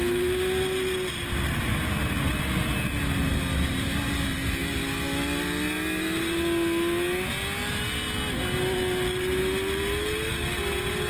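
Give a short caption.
Sport motorcycle engine ridden hard, heard from on board: its pitch climbs under acceleration, steps at quick gear changes and sinks under braking, several times over, with steady wind rush over the microphone.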